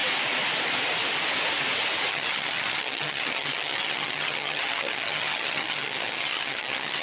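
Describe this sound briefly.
Rainwater pouring in a thin stream from a spout onto bare ground, splashing steadily into a shallow puddle.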